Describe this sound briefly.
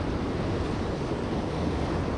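Ocean surf breaking on a rocky shore, the wash of the waves rising in several loud surges as successive breakers come in.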